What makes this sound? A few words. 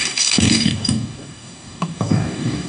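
beer bottle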